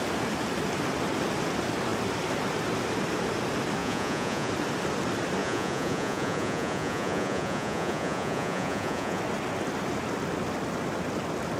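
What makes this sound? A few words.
river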